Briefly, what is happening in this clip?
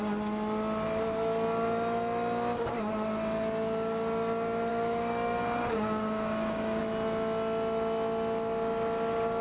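Renault Clio Cup race car's engine heard from inside the cockpit under full throttle.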